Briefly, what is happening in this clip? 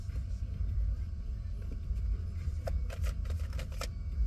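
Tarot cards being shuffled and handled.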